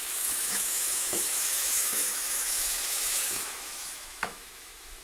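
Browned beef pieces tipped from a tray into hot oil and fried onions in a kazan, sizzling loudly as they hit the fat. The sizzle dies down after about three and a half seconds, with a short knock near the end.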